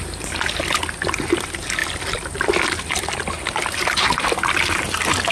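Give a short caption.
Gloved hands mixing cement powder and water into mortar in a plastic bucket: faint, irregular wet sounds and small scrapes.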